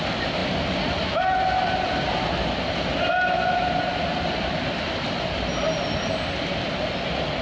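Steady crowd noise in an indoor pool, with two long, held cheering shouts from the stands, each about a second and steady in pitch, about two seconds apart.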